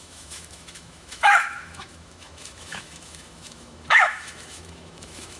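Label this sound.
dog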